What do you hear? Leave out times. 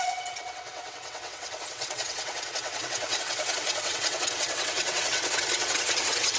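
Narrow-gauge steam locomotive's whistle.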